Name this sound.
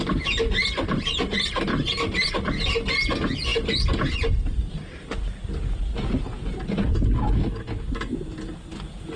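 metal squeaking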